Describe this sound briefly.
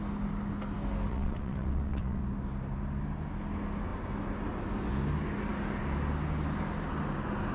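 City road traffic: car engines and tyres passing in a steady low rumble.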